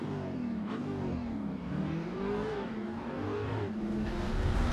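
Car engine revving in a series of short blips, its pitch rising and falling again and again, swelling louder near the end.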